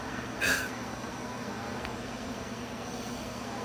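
Steady low electrical hum with a faint hiss, and one brief short sound a little under a second in.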